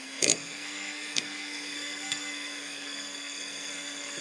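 Electric hand mixer running at a steady speed, its beaters whisking thick cake batter in a glass bowl, with a few clicks on top, the sharpest about half a second in.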